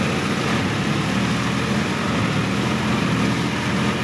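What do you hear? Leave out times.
Sonalika DI-50 RX tractor's diesel engine running steadily as the tractor drives through wet paddy-field mud.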